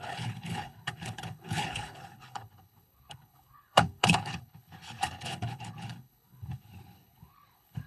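Tech Deck fingerboard rolling and scraping over a plastic half-pipe ramp, with two sharp clacks of the board striking the ramp about four seconds in.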